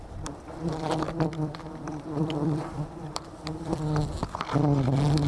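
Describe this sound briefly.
Swarm of honeybees buzzing close by, disturbed as their wild nest is harvested.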